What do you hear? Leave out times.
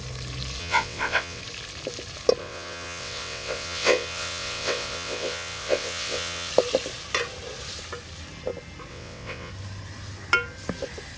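Steel ladle scraping and knocking against a metal cooking pot as chicken with ginger-garlic paste is stirred and fried in hot oil.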